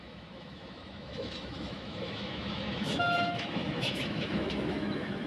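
A train passing close by on the track, its noise building and growing louder, with a brief high tone and a few sharp clicks a little past halfway.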